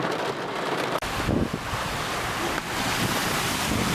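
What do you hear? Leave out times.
Floodwater hissing and spraying under the tyres of vehicles driving through a flooded road, with engine rumble.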